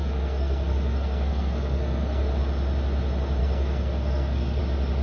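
Passenger ferry's engine droning steadily with a deep, even hum, mixed with water rushing along the moving hull.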